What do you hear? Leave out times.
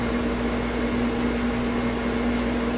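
Steady machine hum in a small room: an even hiss of air over a constant low drone that does not change.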